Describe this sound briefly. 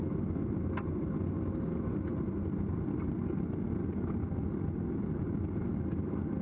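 Cabin noise of a jet airliner taxiing: a steady low rumble from the engines at taxi power, with faint wavering tones above it and a few light clicks.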